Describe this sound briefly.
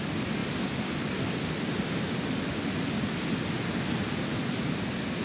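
Steady, loud rushing of a muddy landslide torrent pouring down a stream bed over rocks and boulders.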